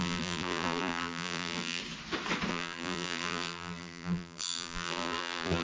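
Rustling of a lightweight nylon dry bag being handled and rolled closed, with soft handling knocks. A single sharp click comes near the end.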